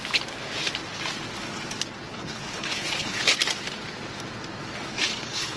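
Plastic bags and bundled long beans rustling and crinkling as gloved hands lift and sort them in a dumpster, with a few sharper crackles over a steady low background hum.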